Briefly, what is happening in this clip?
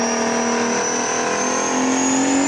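Pulling truck's engine running hard at high revs.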